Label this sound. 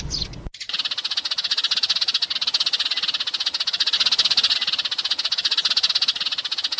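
sparrow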